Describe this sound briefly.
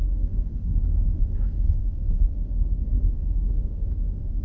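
Steady low rumble of a car driving slowly, heard from inside the cabin: engine and tyre noise, with a couple of faint clicks.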